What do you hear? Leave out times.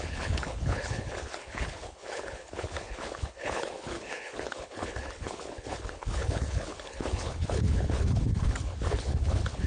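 Footsteps of a hiker walking on a dirt and gravel trail, with an uneven low rumble on the microphone.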